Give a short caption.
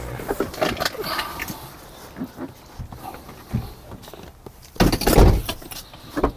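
A power front seat being worked loose and lifted out of a 2003 Mitsubishi Montero Limited: rustling and scraping.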